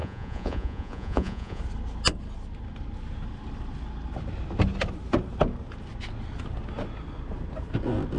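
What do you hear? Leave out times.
Plastic lamp cover being fitted back into place after a bulb change: a scattering of sharp plastic clicks and knocks, several of them snapping it home, over a steady low hum.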